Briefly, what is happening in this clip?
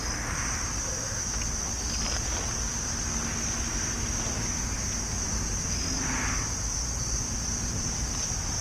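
Insects chirping in a steady evening chorus, a continuous high-pitched trill over a low rumble.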